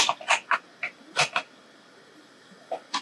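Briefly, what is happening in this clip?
Hands working stiff gram-flour dough, pulling pieces from a glass bowl and rolling them into logs on a countertop: a scatter of short, sharp taps and squelches with quiet gaps between them.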